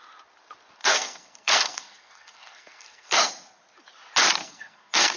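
Five shotgun shots: two about half a second apart, then three more spread over the next two seconds, each a sharp crack with a short fading tail.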